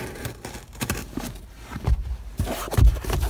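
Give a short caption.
A knife blade cutting and scraping through packing tape on a cardboard box.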